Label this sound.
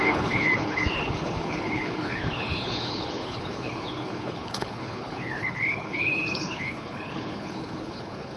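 bird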